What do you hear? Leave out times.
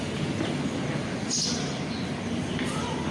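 Steady low outdoor background rumble.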